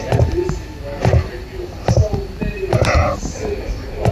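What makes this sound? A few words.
mouse click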